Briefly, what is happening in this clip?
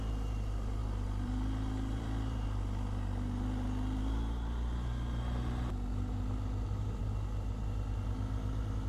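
A BMW GS motorcycle's flat-twin engine running while the bike is ridden along a road.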